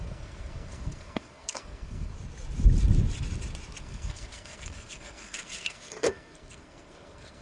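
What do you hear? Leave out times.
A long knife sawing slices off a spit-roasted whole bull, a scraping cut through the roasted meat, with a couple of sharp clicks.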